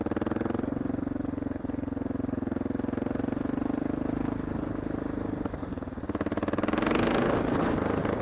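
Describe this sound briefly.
Motorcycle engine running at road speed, its pitch shifting with the throttle, with a few short hisses over it.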